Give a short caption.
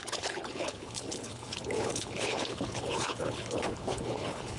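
Chenille wash mitt being sloshed around in a plastic bucket of water, with irregular splashes and dribbles.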